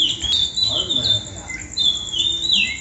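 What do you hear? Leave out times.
A looped chirping background track.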